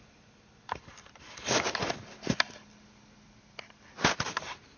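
Light clicks and short scrapes from a hand-held outside micrometer as it is turned and set against metal work in a lathe chuck. There are a few scattered handling sounds, a small cluster about one and a half seconds in and another near the end.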